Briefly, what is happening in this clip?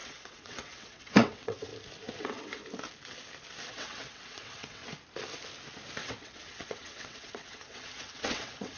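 Plastic bubble wrap crinkling and rustling as it is pulled off a boxed model, with a few sharp clicks.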